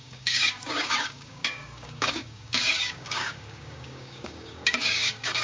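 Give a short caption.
Metal spatula stirring and scraping chopped tomatoes and onions frying in oil in a metal pot: irregular scrapes and knocks against the pot over a steady sizzle.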